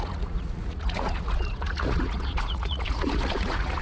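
A hooked bass splashing at the water's surface in irregular bursts as it is reeled in toward the bank, over a steady low rumble, with a few faint high chirps in the middle.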